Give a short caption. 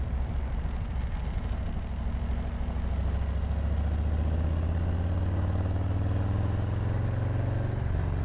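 Harley-Davidson Low Rider S (FXLRS) V-twin engine running while riding, a steady deep drone whose pitch shifts with the throttle.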